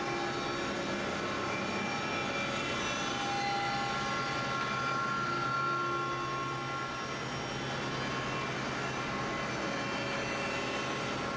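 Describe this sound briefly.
The abrasive wheel of a Fox overhead traveling grinder is spot-grinding a steel bar. It makes a loud, steady grinding noise over the hum of the drive motor, with higher ringing tones that come and go as the wheel works along the metal.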